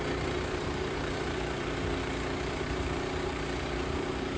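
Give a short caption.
Small sawmill's gasoline engine running steadily.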